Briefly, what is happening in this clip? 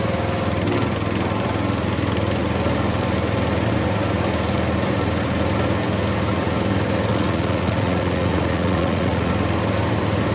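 Heavy diesel engine of construction machinery running steadily at a constant pace.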